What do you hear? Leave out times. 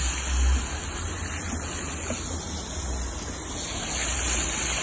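Garden hose spray rinsing foam off a car's wet roof and windows, a steady hiss of water hitting the bodywork and glass.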